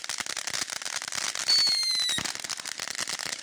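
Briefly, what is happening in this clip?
A ground fountain firework spraying sparks with a dense, steady crackle.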